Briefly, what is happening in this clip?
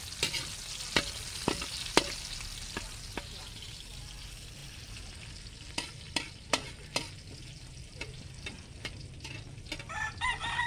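Metal ladle scraping and knocking against a large aluminium wok as chopped garlic and onion fry.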